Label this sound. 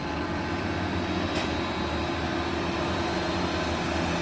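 tractor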